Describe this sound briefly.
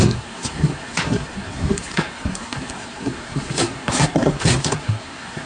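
Wooden staves and a disc being handled and knocked on a workbench while a steel hose clamp is worked with a screwdriver.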